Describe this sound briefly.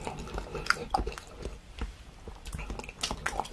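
A person chewing and biting food close to the microphone.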